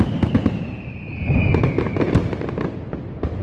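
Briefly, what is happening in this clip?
Aerial fireworks display.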